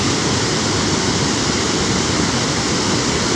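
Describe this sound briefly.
Water pouring under a steel sluice gate and down a concrete dam spillway.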